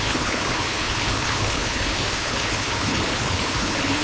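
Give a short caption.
Steady rush and trickle of moving water with a low hum underneath.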